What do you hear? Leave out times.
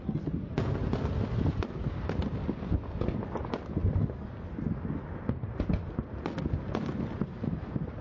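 Aerial fireworks shells bursting in quick succession.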